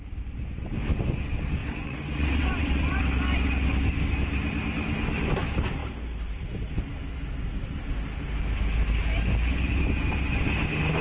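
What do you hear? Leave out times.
Engine of a built Jeep rock crawler running under load as it crawls over boulders, revving up and down.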